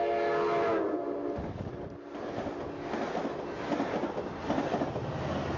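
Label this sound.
train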